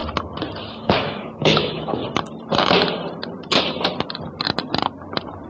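Irregular knocks, taps and thuds, about a dozen sharp ones spread unevenly with smaller clicks between.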